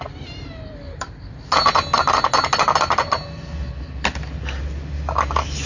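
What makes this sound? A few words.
spoon on can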